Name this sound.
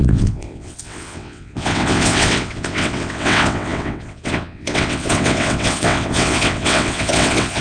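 paper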